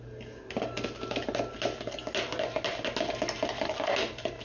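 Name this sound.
spoon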